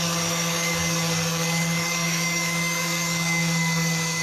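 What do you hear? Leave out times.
An electric power tool running steadily, a constant motor hum with a thin high whine and a hiss above it.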